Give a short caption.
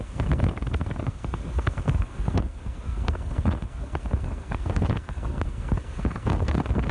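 Wind buffeting the phone's microphone through the open cab window of a moving box truck, in loud irregular gusts over a low road and engine rumble. No clear turbo whistle stands out above the wind.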